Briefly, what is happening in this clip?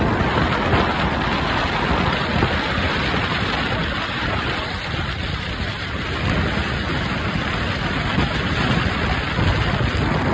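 Road and wind noise of a car moving at highway speed: a steady, loud rushing that swells and eases, with no clear engine tone.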